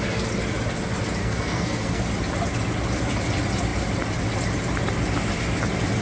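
Steady rush of circulating water in a reef aquarium, with a constant low hum from its pumps.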